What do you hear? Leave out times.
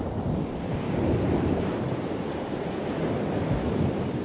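Ocean waves washing in a steady rush that swells and eases slowly.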